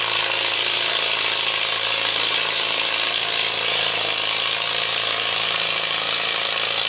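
Antique tractor engine running steadily under load as it pulls a weight-transfer sled.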